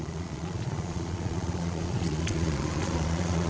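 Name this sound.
vehicle engine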